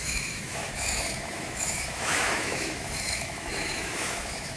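Folding knife blade scraping across the skin of a leg in short shaving strokes, a series of faint scrapes roughly once a second.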